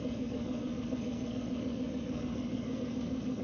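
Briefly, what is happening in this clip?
2021 Ford F-150's 5.0-litre V8 idling steadily through an exhaust with the muffler deleted, an even pulsing exhaust note that holds at one pitch with no revs.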